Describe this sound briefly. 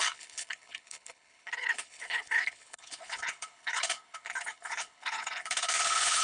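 Small knocks and clicks of tools and parts handled on a workbench.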